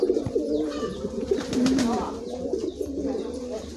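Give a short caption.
A flock of domestic pigeons cooing, many low coos overlapping one after another without a break.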